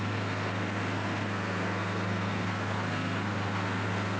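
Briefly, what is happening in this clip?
Penta TMR feed mixer running as its auger turns hay and forage in the tub: a steady, loud low machine drone.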